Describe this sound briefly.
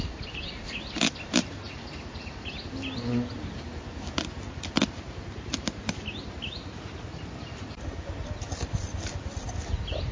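Scales being scraped off a bata fish against the blade of a bonti, sharp clicks coming singly and in quick little clusters at irregular intervals.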